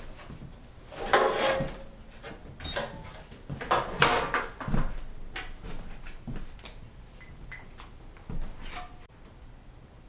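Thin bent aluminium console panel being handled on a wooden table: irregular knocks, rattles and scrapes of the sheet metal as it is picked up, turned over and set down, quieter near the end.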